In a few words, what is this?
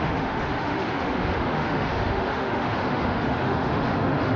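jet aircraft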